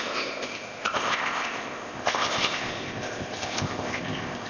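Noisy ambience of a large indoor sports hall between badminton rallies, a steady hiss of crowd and room noise with a few sharp taps or knocks scattered through it.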